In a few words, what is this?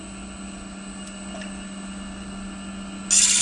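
disc sander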